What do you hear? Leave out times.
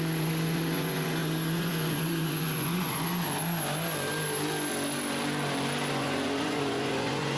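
Caterpillar diesel engine of a pulling semi truck running flat out under heavy load as it drags a weight-transfer sled.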